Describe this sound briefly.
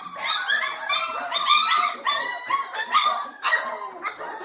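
A litter of Llewellin setter puppies yelping, yipping and whining all at once in excitement for their weaning meal, with scattered clicks and knocks among the calls.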